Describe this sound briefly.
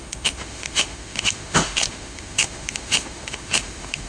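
Homemade ferrocerium firesteel struck again and again with a steel striker.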